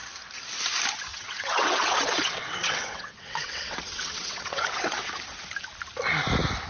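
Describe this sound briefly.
Water splashing and sloshing in a shallow river as a wooden fish weir of stakes and switches is pulled apart by hand.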